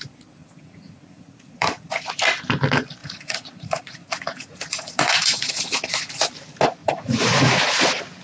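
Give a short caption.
Hands tearing open and unwrapping a sealed 13-14 Upper Deck Trilogy hockey card pack: irregular crinkling and tearing of the wrapper, with small clicks and rustles as the cards are handled.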